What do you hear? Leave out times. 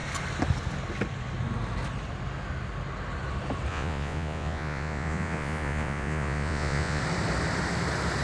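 Car traffic on a rain-flooded street, with engines running and tyres swishing through water on the road.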